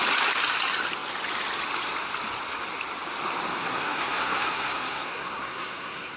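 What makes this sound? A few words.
ocean waves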